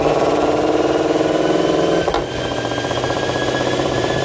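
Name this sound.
car engine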